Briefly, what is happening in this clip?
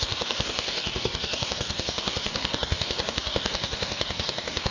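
Engine-driven homemade circular saw bench running, its large blade ripping lengthwise through a teak log, with a steady engine beat under the hiss of the blade in the wood.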